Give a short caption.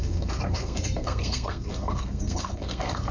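Golden retriever chewing a large piece of steak: continuous wet smacking and chewing with many irregular short clicks, over a steady low hum.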